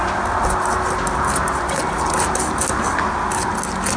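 Scattered faint, sharp, wet clicks and crackles of hands pulling and working at the skin and flesh of a plucked rooster carcass, beginning about one and a half seconds in, over a steady low background noise.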